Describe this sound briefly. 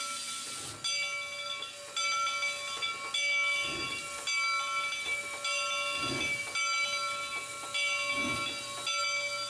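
Reading & Northern 425, a 4-6-2 Pacific steam locomotive, starting a train.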